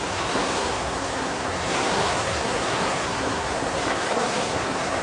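Chattahoochee River running fast and choppy with released dam water, small waves washing against the muddy bank in a steady rush, a little louder about one and a half seconds in.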